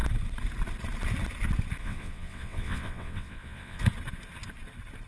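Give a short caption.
Wind buffeting the camera microphone over the rumble and rattle of a mountain bike riding fast down a dirt trail, with frequent knocks from bumps.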